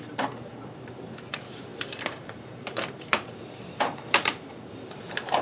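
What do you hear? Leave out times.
Atlas horizontal milling machine knee-assembly parts being handled and set down on a metal tray during disassembly: scattered light metal clinks and knocks at irregular intervals.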